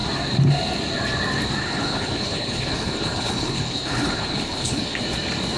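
Insects chirring in one steady high note, with a brief low sound about half a second in.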